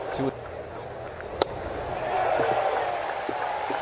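Ballpark crowd murmur with a single sharp pop about one and a half seconds in, a pitched baseball smacking into the catcher's mitt on a strikeout pitch.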